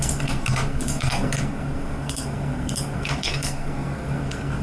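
Computer keyboard keys being pressed: scattered single clicks and short pairs at an irregular pace, over a faint low steady hum.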